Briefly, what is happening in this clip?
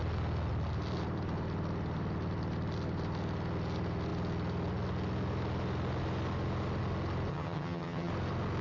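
Motorcycle engine running steadily under way, with heavy wind noise on the camera microphone.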